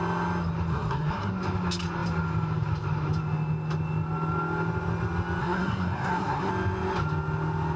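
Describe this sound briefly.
Cabin sound of a Renault Clio Cup race car at racing speed. The engine and drivetrain whine climbs slowly through long stretches of full throttle, and the pitch steps several times with gear changes.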